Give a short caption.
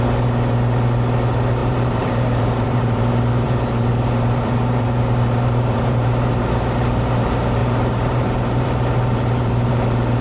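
Cessna 182's engine and propeller running steadily in cruise flight, a constant drone heard from inside the cabin.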